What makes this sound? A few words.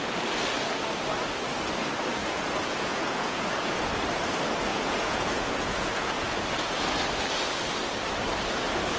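waves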